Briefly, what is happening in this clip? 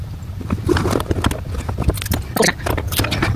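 Irregular clicks, taps and light knocks of hands handling a cable and plastic cable-clip fittings, over a low steady hum.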